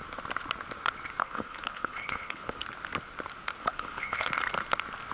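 Cycling in heavy rain: raindrops tick sharply and irregularly on the camera over a steady hiss. A bicycle bell rings briefly twice, once around the middle and once near the end.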